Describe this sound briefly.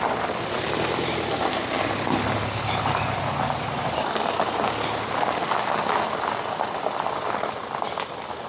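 Mini Countryman rolling slowly over gravel and pulling up.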